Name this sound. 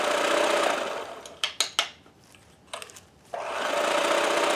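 sewing machine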